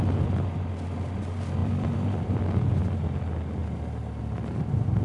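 BMW R 1250 GS Adventure's boxer-twin engine running at low revs as the bike rolls slowly, getting a little quieter about a second in, with light wind noise on the helmet microphone.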